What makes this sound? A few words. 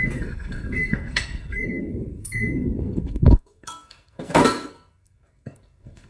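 microwave oven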